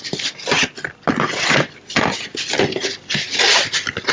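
Thick cardboard game boards being handled and slid against one another: a run of short, irregular scraping and rustling sounds with a few light clicks.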